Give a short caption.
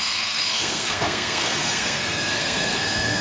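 Daewoo Ace V400 vertical CNC machining centre running a test program: a steady mechanical hiss with high whining tones from the machine's spindle and drives.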